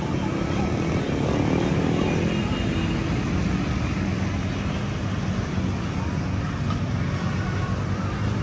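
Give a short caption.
Busy street traffic, mostly motor scooters with some cars running past in a steady stream, with people's voices close by.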